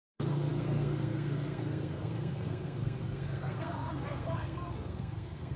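A steady low motor hum, with faint wavering voices about halfway through. The sound drops out completely for a split second at the very start.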